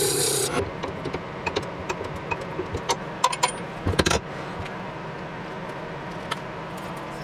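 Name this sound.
wood lathe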